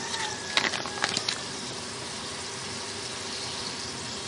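Tomato sauce simmering in a pan, a steady soft bubbling hiss. A few sharp clicks come about a second in.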